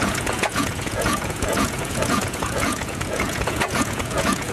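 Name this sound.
stationary engine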